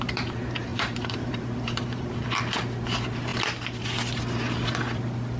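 Small paperboard cosmetics carton being opened by hand: several sharp clicks and scrapes of the cardboard flaps, then a soft rustle about four seconds in as the insert slides out.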